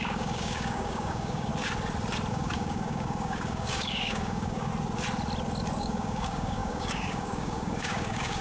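Steady low wind rumble on the microphone in an open field, with scattered crackles of footsteps through marsh plants and two short falling chirps, one right at the start and one about three and a half seconds in.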